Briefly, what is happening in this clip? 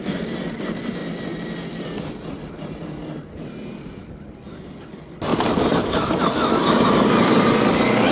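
A 1/10 scale RC crawler truck driving over dirt and rocks: the whine of its electric motor and gears with tyres crunching on gravel.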